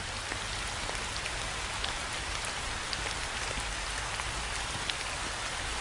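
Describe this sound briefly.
Light rain falling.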